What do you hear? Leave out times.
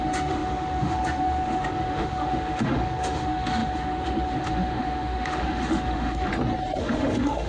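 A horse drinking beer from a rubber feed bucket: scattered small clicks of lips and tongue in the liquid.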